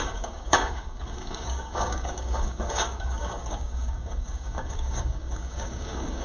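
Burlap deco mesh rustling and crinkling as it is pressed and fluffed by hand, with scattered crackles and clicks, over a steady low hum.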